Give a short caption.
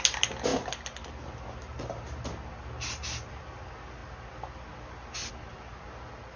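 Aerosol spray-paint can giving short, sharp hisses: a pair of quick bursts.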